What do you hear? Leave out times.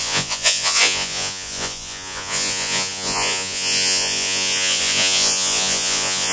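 Dry wood and leaf litter crackling, snapping and rustling as a sapling is pulled at and a long pole is handled on the forest floor.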